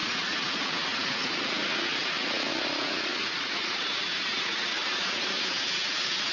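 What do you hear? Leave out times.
Steady, even engine roar with no breaks or sharp knocks.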